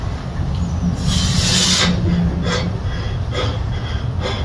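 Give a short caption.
A man's hard breathing during heavy barbell back squats.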